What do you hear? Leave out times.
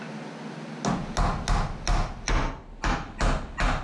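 Claw hammer driving a nail through a block of lumber into a framing board.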